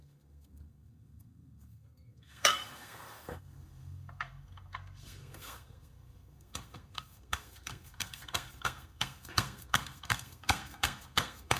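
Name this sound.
dough pressing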